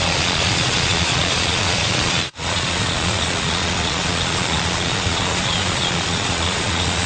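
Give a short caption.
Steady rain falling as an even hiss.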